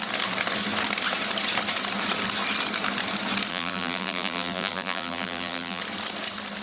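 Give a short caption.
Kwell GL600 double-shaft shredder tearing up cardboard cartons: a steady hum from the drive under a dense crackle of shearing, ripping cardboard.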